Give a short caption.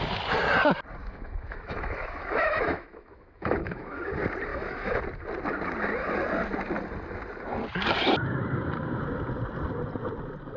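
Electric 1/10-scale RC truggy running over dirt: its motor whines as it speeds up and slows, and its tyres run on the ground, under wind noise on the microphone.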